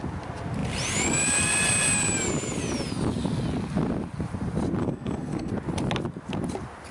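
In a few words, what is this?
drill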